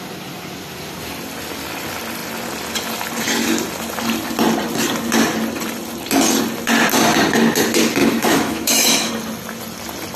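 A steel ladle stirring masala in a steel pan, clinking and scraping against the metal in a quick run of strokes. The strokes start about a third of the way in, are loudest past the middle, and ease off near the end. Before them there is a steady faint hiss.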